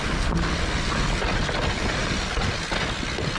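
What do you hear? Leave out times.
Electric mountain bike ridden uphill over rough, rocky trail: a continuous crunch and rattle of tyres, chain and frame with frequent sharp knocks.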